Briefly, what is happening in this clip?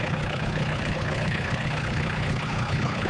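New Holland TCE50 compact tractor's diesel engine idling steadily.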